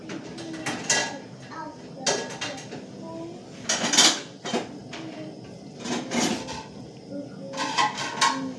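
A utensil clinking and scraping against a stainless steel pot of chicken stew, a dozen or so irregular metallic knocks, the loudest about four seconds in.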